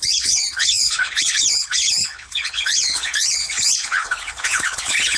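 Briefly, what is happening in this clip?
Cockatiels in breeding condition chattering without a break, a dense overlapping mix of chirps, whistles and squawks: a recording of cockatiel mating calls.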